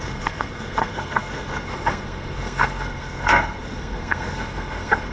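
A knife cutting through a crisp grilled brown-bread sandwich on a cutting board: a run of small crunches and ticks, with one louder knock about three seconds in.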